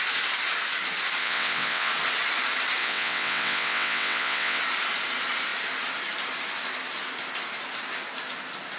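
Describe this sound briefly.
HO scale Walthers Trainline model freight train running on an oval of roadbed track: a steady rushing hiss of the locomotive's motor and the wheels on the rails.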